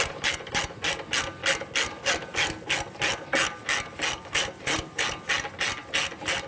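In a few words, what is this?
ratchet wrench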